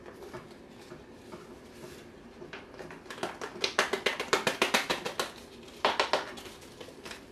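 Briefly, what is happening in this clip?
A ranch seasoning packet shaken out over a plastic mixing bowl in two spells of quick rhythmic rustling, with a few scattered clicks and knocks of kitchen items handled on the counter.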